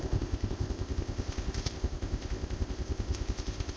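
Kawasaki KLR650's big single-cylinder four-stroke engine idling, an even thump at about a dozen beats a second. A few light clicks sound over it, about one and a half and three and a half seconds in.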